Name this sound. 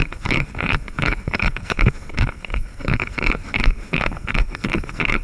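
footsteps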